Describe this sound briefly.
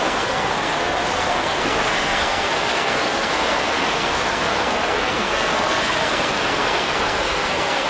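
Steady rush of river water pouring over a small waterfall.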